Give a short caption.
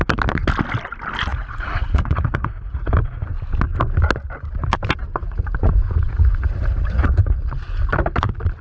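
Choppy sea water sloshing and slapping against a boat's hull at the waterline, with irregular sharp splashes and knocks throughout. Muffled underwater gurgling comes in when the waves wash over the camera.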